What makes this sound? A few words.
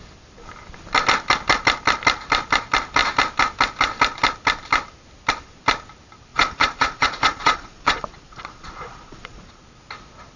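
paintball gun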